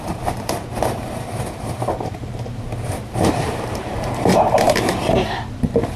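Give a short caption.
Knife cutting and sawing through a cardboard box.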